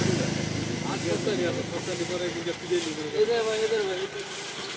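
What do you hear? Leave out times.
A motor vehicle passing close by.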